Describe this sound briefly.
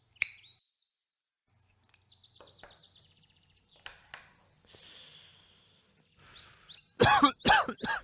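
Small birds chirping.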